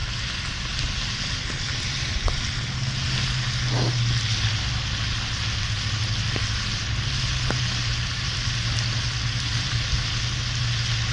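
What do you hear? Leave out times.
Diced potatoes, bell peppers and onions sizzling steadily in a cast-iron skillet over a fire pit's coals, with a few sharp pops scattered through.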